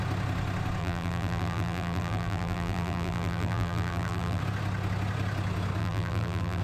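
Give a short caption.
Ram pickup truck's engine idling steadily as the truck creeps backwards at low speed, a deep, even hum.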